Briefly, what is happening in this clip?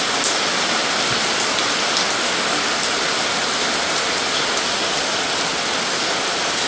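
Heavy rain falling steadily, a constant even hiss of downpour on wet ground, leaves and roofs.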